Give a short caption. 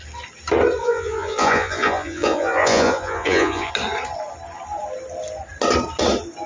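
Metal spoon knocking and scraping against a metal kadai in irregular clinks while boiled rice is spooned in as a layer over chicken korma for biryani.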